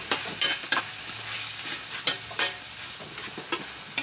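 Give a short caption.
A metal spoon scraping and clinking against a metal pan as sautéed bitter gourd and tomatoes are stirred, with irregular clicks. Under the clicks, a steady sizzle of the vegetables frying.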